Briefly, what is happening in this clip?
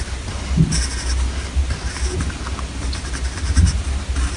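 Pencil scratching faintly on notebook paper in short strokes as cursive letters are written.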